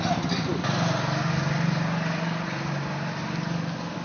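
Small two-wheeler engine running at a steady low hum.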